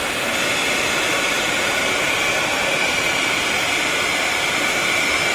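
Handheld craft heat tool running, blowing a steady hiss with a faint high whine as it dries a water-spritzed paper tag.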